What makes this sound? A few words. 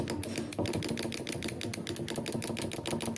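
transmission gears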